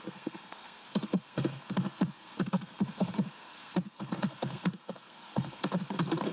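Computer keyboard being typed on: short runs of key clicks with brief pauses between them.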